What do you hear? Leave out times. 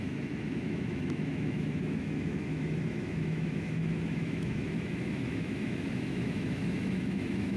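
Jet airliner engines heard from inside the cabin: a steady rumble during taxi.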